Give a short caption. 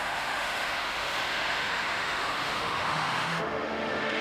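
Sedan drifting on a wet highway: the engine revs up with rising pitch while the tyres hiss and squeal as the car slides.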